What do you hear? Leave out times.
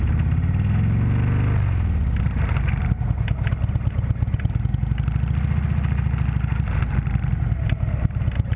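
Harley-Davidson Street Glide's V-twin engine running at idle.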